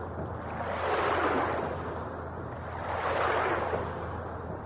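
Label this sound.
lake waves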